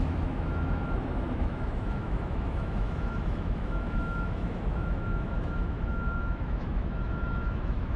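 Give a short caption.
Steady rumble of city traffic.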